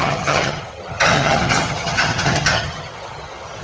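Scrap-processing machinery crunching and clanking scrap metal, with an irregular louder run of metal clatter between about one and three seconds in.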